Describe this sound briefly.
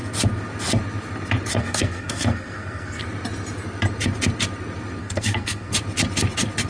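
Chef's knife chopping on a bamboo cutting board: quick, uneven strikes mincing garlic cloves, a short lull.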